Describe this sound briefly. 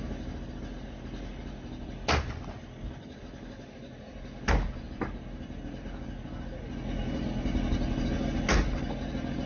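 A heavy machine's engine running steadily through the demolition of a garage. Four sharp bangs of the structure being broken ring out over it.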